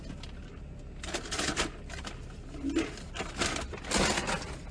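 A handbag rustling and clattering as it is grabbed and swung, then a loud thump about four seconds in as the bag strikes a person.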